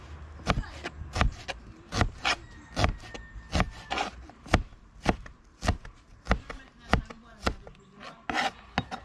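Kitchen knife slicing a red onion on a plastic cutting board: a string of sharp, irregular knocks of the blade on the board, about two a second.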